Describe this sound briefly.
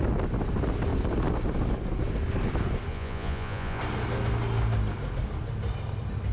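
A 4x4's engine running steadily as it drives a dirt track, with tyre noise and small knocks from the rough ground and wind buffeting the outside-mounted microphone.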